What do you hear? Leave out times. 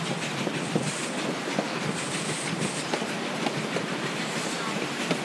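Narrow-gauge passenger train rolling along, its wheels clicking irregularly over the rail joints over a steady rushing rumble of the moving cars.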